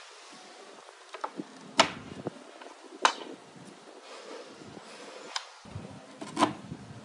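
Notched wooden slats knocking and clattering against each other and the workbench as they are handled and laid down: three louder wooden clacks, about one and a half seconds in, just over two and a half seconds in and near the end, with lighter taps between.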